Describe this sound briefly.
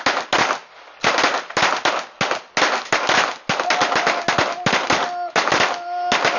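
Several shooters firing large-calibre pistols at the same time.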